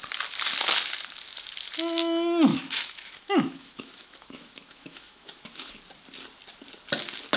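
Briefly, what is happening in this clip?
Close-up eating sounds: a bread roll stuffed with saucy steak is squeezed, bitten and chewed, with crackly crunching of the crust and irregular chewing clicks.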